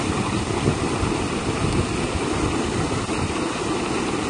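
Steady, deep rush of pumped water gushing out of a large discharge pipe and churning into the canal.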